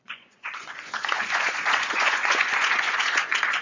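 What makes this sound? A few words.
audience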